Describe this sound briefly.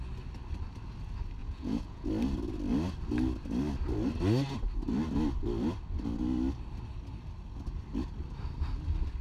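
250cc dirt bike engine racing cross-country, revving up and dropping off again and again as the rider works the throttle and gears. Knocks and rattles from the bike over rough ground run through it.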